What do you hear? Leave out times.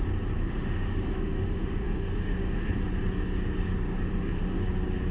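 Steady drone of a ship's engines and machinery heard on deck, a constant low rumble with a steady hum that doesn't change.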